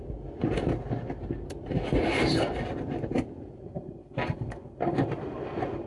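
Small metal clicks and rattles of a wire-mesh live-catch mouse trap being handled while its trigger wire and bait pin are set. The sounds are irregular, with a longer rattling scrape about two seconds in.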